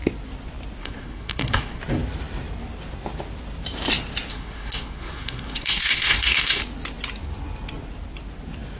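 Hand tools snipping and clicking on a coaxial cable end as it is cut and stripped: scattered sharp clicks, then just past the middle a quick run of loud clicks lasting about a second.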